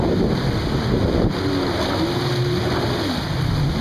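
Wind buffeting the microphone over running watercraft engines and churning spray, with an engine tone rising and falling as a waverunner carves tight turns.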